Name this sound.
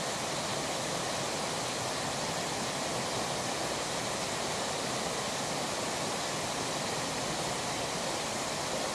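river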